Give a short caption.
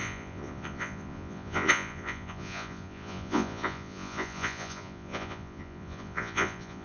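Clicks and clacks of ceiling fan parts being handled as the downrod, with the wires through it, is fitted into the canopy on the motor housing.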